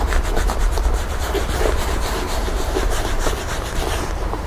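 Quick, repeated rubbing strokes across a Louis Vuitton monogram canvas handbag as leather balm is worked into it to condition it. The strokes ease off about four seconds in.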